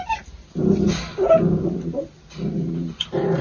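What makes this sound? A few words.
puppy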